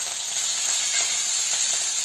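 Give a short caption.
Fresh curry leaves sizzling steadily in hot gingelly oil with mustard and fenugreek seeds in a stainless steel kadai, stirred with a wooden spatula.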